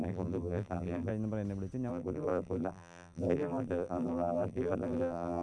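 A man talking, with a short pause about three seconds in, over a steady high-pitched insect drone.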